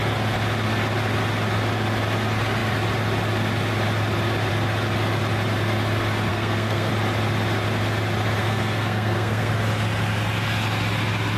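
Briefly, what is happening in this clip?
Tecnam P2002 Sierra's Rotax 912 four-cylinder engine and propeller droning steadily in cruise flight, heard inside the cockpit, with a strong low hum.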